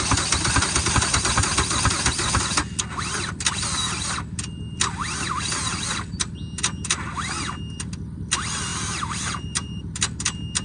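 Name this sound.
car starter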